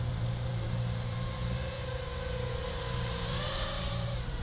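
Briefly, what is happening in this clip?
Eachine Wizard X220S racing quadcopter in flight, its brushless motors and propellers giving a buzzing whine over a steady low rumble.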